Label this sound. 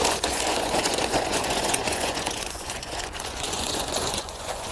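plastic bag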